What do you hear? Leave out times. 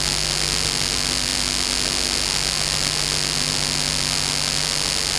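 Steady low electrical mains hum with faint hiss, with faint low tones pulsing on and off; nothing of the filmed scenes is heard.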